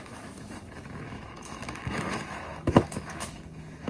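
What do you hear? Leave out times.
Irregular knocks and clicks of climbing hardware and boots against rock as a climber works up a fixed rope on ascenders.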